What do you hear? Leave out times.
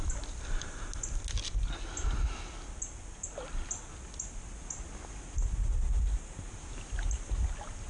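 A kayak being handled on a creek: low thumps and short swishes of water and movement.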